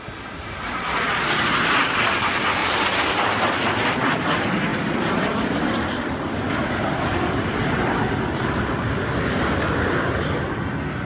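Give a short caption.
A jet aircraft trailing smoke flies low overhead.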